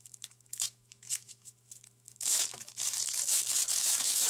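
Foil hockey card pack being torn open and crinkled by hand. A few faint crackles come first, then loud crinkling and ripping of the wrapper from about halfway in.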